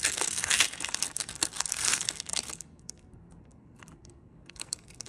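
Foil wrapper of a baseball card pack being torn open and crinkled by hand for about three seconds. After a short lull the crinkling starts again near the end.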